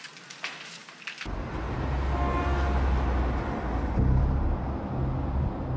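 Pots and dishes clinking, cut off suddenly after about a second and a half by a louder, steady low rumble with a few faint held tones over it.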